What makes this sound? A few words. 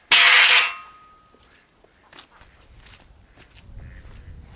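animal call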